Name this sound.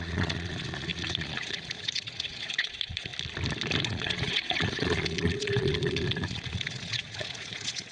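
water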